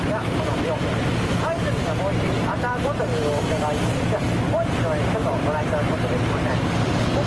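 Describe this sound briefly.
Steady drone of a sightseeing cruise boat's engine under way.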